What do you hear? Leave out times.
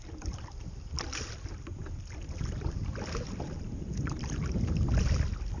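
Double-bladed kayak paddle stroking and splashing through the water, with wind rumbling on the microphone. Now and then there is a sharp knock.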